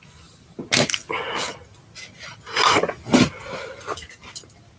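Two sharp clacks about two seconds apart, a softer knock, and light rustling as a small toy car is handled and set down on a wooden tabletop.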